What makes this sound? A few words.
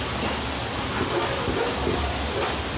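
paintbrush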